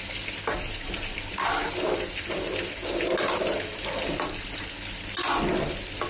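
Spatula stirring thick rice-flour satay sauce in a metal wok, scraping and knocking against the pan about once a second. The sauce is kept moving so it does not go lumpy as it thickens.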